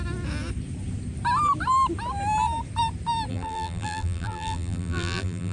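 Monkey calling: a run of short, high-pitched calls, about two a second, over a steady low background noise.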